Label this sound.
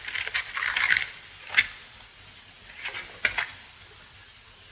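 paper rustling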